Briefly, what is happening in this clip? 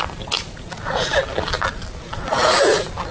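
Close-miked eating of a soft cream cake dessert: chewing and wet mouth sounds, with short clicks and scrapes of a metal spoon against a plastic tub.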